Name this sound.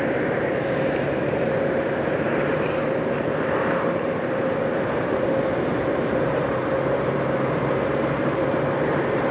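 truck engine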